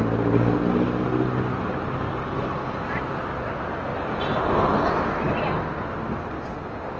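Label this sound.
motorcycle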